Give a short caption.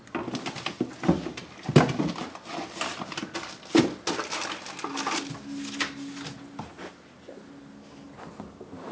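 Hands searching through household things (papers by a printer, fabric storage boxes, bedding): an irregular run of knocks, taps and rustling.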